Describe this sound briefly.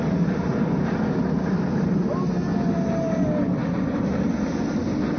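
Two TKh steam tank locomotives working hard against each other buffer to buffer: a loud, steady rush of escaping steam and exhaust that does not let up.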